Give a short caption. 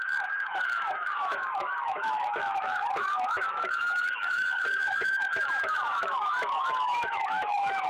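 A siren wailing, its pitch slowly rising, holding.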